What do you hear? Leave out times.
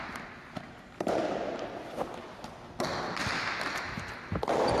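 Jai alai pelota striking the walls and floor of the cancha, each impact ringing with a long echo in the large hall.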